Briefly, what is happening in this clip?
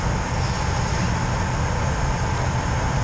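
Steady background noise: an even hiss with a low rumble underneath, with no distinct events.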